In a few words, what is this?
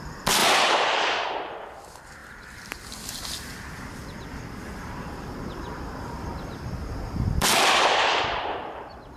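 rifle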